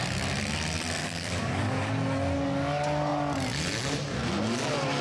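Several demolition derby cars' engines running and revving together over a steady din, their pitches rising and falling.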